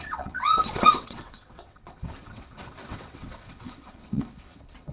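Young puppies whining in a few short, high-pitched arching cries about a second in, frustrated at not being able to reach their mother to nurse. After that come fainter scuffles and soft taps of paws on the floor.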